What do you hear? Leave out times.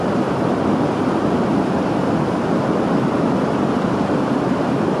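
Steady rush of flowing river water at a weir's intake.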